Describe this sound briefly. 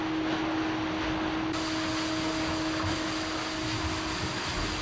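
Counter-current swim machine (swim jet) running at high speed: a loud, steady rush of churning water over the pump motor's hum.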